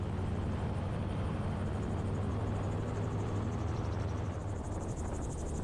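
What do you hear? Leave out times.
Gyroplane engine and pusher propeller running steadily, with wind rushing past the open cockpit.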